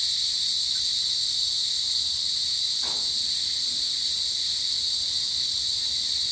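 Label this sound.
insect chorus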